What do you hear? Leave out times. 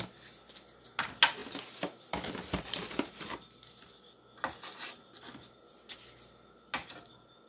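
Single-serve plastic coffee pods being handled and set into a pull-out storage drawer: irregular clicks and clatter with short stretches of rustling.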